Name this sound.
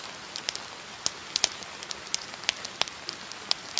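ambience track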